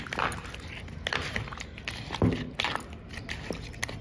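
Raw fish pieces coated in salt and turmeric being mixed by hand in a plastic bowl: irregular wet squelches and sharp smacks as the pieces knock together and against the bowl, the loudest about two and a half seconds in.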